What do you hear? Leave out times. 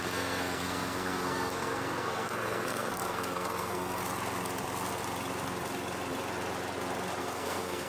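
Walk-behind lawn mower engine catching on a pull start.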